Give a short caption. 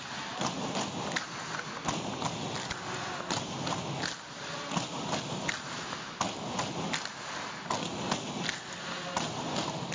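Tinikling poles knocked on the wooden gym floor and clapped together in a steady, fast rhythm of sharp knocks.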